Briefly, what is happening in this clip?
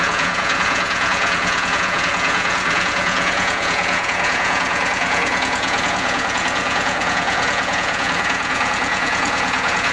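Chinese diesel engine running steadily, driving a sprayer pump through V-belts, with an even knocking beat and no change in speed.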